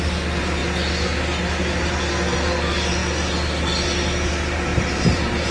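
Steady low hum of a stationary diesel train idling at a platform, its engine tones held level without rising or falling, with a couple of faint knocks about four and a half seconds in.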